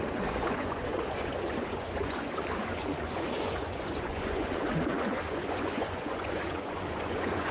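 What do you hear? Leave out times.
Fast, shallow river water rushing over a rocky bed: a steady wash of flowing current.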